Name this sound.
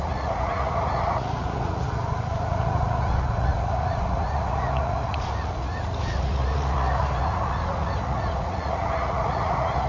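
bird calls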